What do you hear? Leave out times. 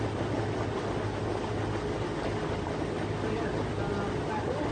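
Steady rush of wind and motor noise from a moving tour boat on the lake, with a low engine hum underneath.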